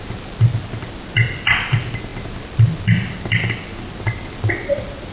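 About a dozen faint, irregular clicks and ticks, several of them with a brief high squeak.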